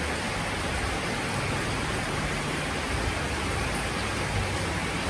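Steady rain falling, an even hiss with no separate drops or other events standing out.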